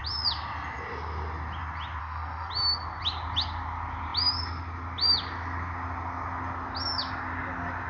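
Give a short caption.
Shepherd's whistle giving commands to a working sheepdog: short, high, pure notes that rise and fall, blown in clusters of two or three.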